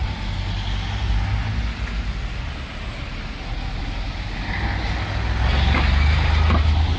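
Road traffic: cars, vans and trucks driving past, a steady rumble of engines and tyres. It grows louder about five and a half seconds in as a vehicle passes close.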